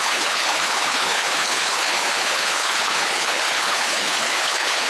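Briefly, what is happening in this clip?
Steady rain falling, an even hiss with faint drop ticks.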